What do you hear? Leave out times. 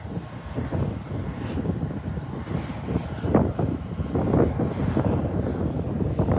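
Airfield noise: a continuous aircraft engine rumble, with wind buffeting the microphone in irregular gusts.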